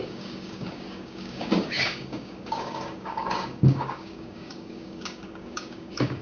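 Plastic Lego Technic parts clicking and knocking on a wooden table as the model is handled, a few scattered taps a second or so apart.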